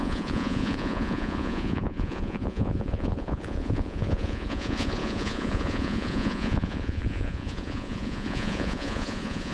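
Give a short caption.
Mountain bike riding a dirt trail: wind buffeting the microphone over a continuous tyre rumble, with frequent small knocks and rattles.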